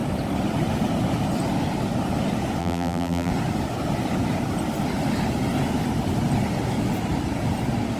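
Steady low rumble of sea wind buffeting a phone microphone, mixed with the wash of surf breaking on a sandy beach.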